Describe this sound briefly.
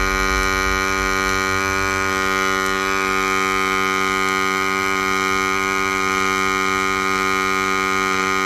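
DIY CNC MIG welding rig laying a weld under machine control, a steady electrical hum with many overtones.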